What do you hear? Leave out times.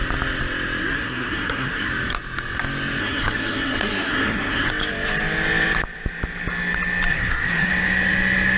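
Evinrude 150 V6 two-stroke outboard running at speed close up, with the rush of the wake and spray.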